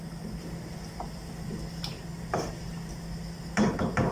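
A wooden spoon stirring a stew in a metal pot, then knocking a few times against the pot near the end, over a steady low hum.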